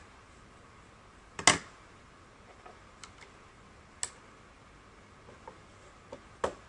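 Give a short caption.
Scattered small clicks and taps of plastic makeup cases and an eyeshadow palette being handled.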